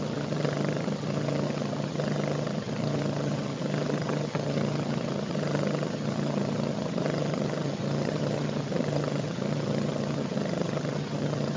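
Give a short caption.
Steady, even purring of a cat nursing her newborn kittens.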